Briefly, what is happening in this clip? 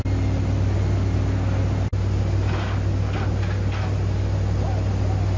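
Steady industrial machinery noise with a constant low hum and a wash of hiss from the pipe-welding station aboard a pipelay vessel.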